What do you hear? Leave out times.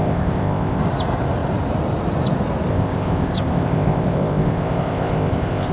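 Steady low background rumble.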